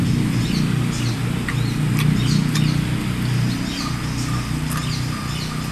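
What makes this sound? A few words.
birds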